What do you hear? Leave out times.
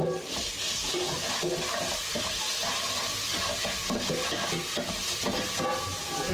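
Food sizzling and frying in a steel pot, with a metal ladle stirring and scraping against the pot's sides.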